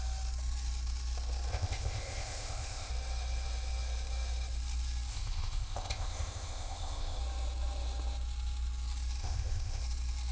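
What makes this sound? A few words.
electric screwdriver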